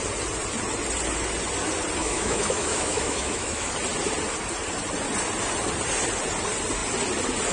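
Steady splashing and churning of pool water from several swimmers kicking and stroking freestyle.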